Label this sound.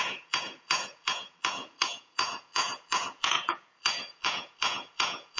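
hammer and chisel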